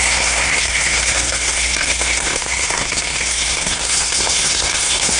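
Skin-on chicken thigh pieces searing skin side down in hot oil in a frying pan: a steady sizzling hiss full of small pops and crackles.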